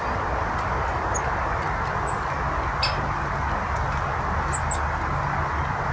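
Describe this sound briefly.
Steady hiss of background noise.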